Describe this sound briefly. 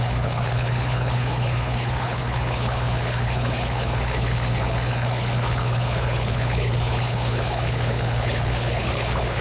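Mahindra 575 DI tractor's four-cylinder diesel engine running steadily under heavy load while pulling a loaded trolley.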